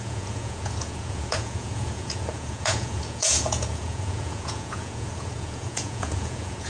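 Small plastic Kinder Surprise toy capsule being handled and prised open: a few sharp, isolated clicks, the loudest about three and a half seconds in.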